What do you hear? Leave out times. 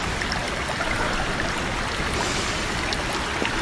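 Water running steadily in a stream.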